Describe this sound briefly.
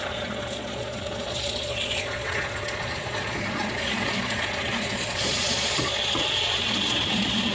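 Unni appam batter frying in oil in the wells of an appam pan.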